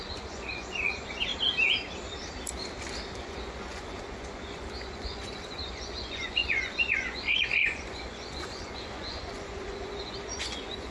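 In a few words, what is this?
bird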